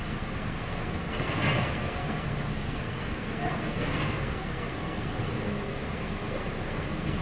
hinterhof, eine baustelle, wind, in der ferne eine demo
a courtyard, a construction site, wind, a union's demonstration in the far
Berlin, Germany, 25 April 2015, 16:12